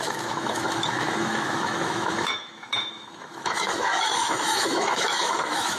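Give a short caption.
A metal perforated skimmer spoon stirring and scraping around a steel pot of milky liquid, with clinks against the pot's sides.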